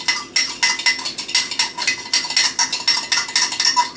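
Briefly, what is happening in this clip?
Kitchen handling while mixing powdered milk.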